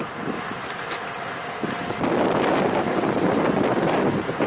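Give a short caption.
Diesel locomotives of a CN freight train running as they approach.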